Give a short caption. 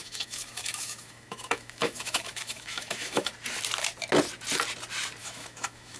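Wooden drawer parts being handled and pushed together in a dry fit: scattered light clicks and taps of wood on wood.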